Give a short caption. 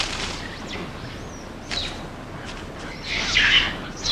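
Rhesus macaques calling: a string of short, high-pitched squeals and screeches, some gliding up and down in pitch, scattered through the stretch, the sort of vocal squabbling that macaque disputes mostly consist of.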